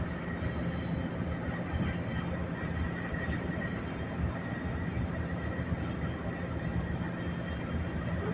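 Cabin noise of a moving bus at highway speed: a steady engine drone and road rumble through the glass, with a faint high steady whine.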